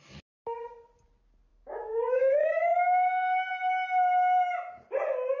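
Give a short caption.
A husky howling.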